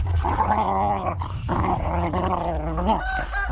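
Two Airedale Terriers play-fighting, growling at each other in a run of rough growls that rise and fall in pitch.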